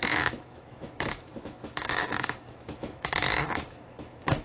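A figure's removable sword scraping and clicking against the plastic holder on the statue's back as it is worked in and out, in several short bursts.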